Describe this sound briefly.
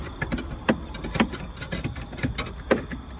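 Irregular metallic clicks and light knocks from a socket wrench working the screws that hold a car's factory head unit in the dashboard, over a steady low hum.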